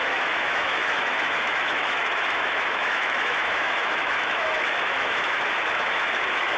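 Crowd applauding: steady, dense clapping, loud, with hands clapping close by.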